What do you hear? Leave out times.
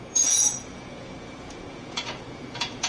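Hand tools and metal fasteners clinking while the stock exhaust's mounting bolts are worked loose with a T-wrench.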